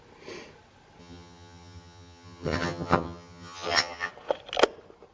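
Irregular metal clinks and knocks of a socket wrench being fitted onto the bolts of an ATV engine's oil filter cover, starting about two and a half seconds in.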